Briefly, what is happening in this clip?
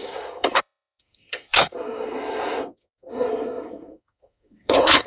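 Small magnetic balls clicking sharply as strips of them are snapped onto a flat plate of magnetic balls, at irregular intervals. Between the clicks come short spells of rattling as the rows of balls shift and settle against each other.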